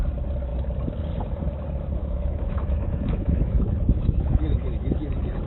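Fishing boat's engine running steadily, a constant hum under low wind rumble on the microphone, with scattered splashes of water against the hull.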